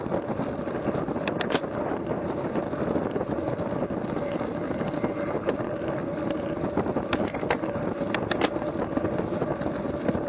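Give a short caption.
A vehicle engine running at a steady speed.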